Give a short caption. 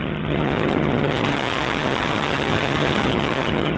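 Loud, steady wind noise buffeting the microphone of a camera riding on a Multiplex EasyStar II foam model plane in flight.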